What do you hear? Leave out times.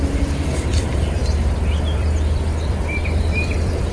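Riverbank ambience with a low steady rumble underneath.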